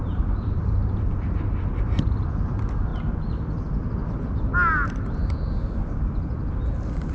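Steady low outdoor background rumble with faint high bird chirps, and one short, louder bird call about four seconds in, a caw-like call.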